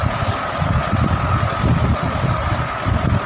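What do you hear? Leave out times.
Soft scraping and thudding of cooked biryani rice being scooped onto a steel plate and worked by hand, irregular and uneven, over a steady high hum.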